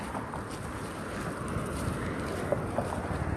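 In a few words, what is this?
road traffic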